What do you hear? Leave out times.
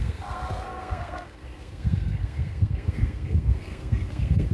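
Young Jersey and Jersey-Holstein cross heifer calves mooing.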